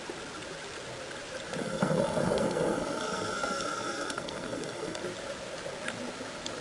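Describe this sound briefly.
Scuba diver breathing through a regulator underwater.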